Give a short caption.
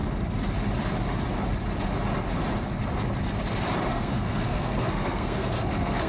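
Steady roar of heavy rain and strong wind, with a vehicle's engine and road noise running underneath.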